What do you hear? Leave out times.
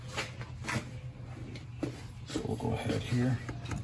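Scattered clicks and clatters of hand tools being handled on a wooden workbench, over a steady low hum.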